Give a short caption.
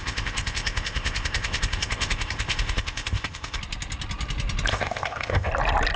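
Small outrigger boat's engine running steadily.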